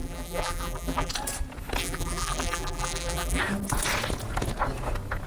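Close-miked chewing and wet mouth sounds of a person eating spiced rice and chicken by hand, stuffing in a big handful of rice: irregular smacks and clicks, the loudest about two and a half seconds in.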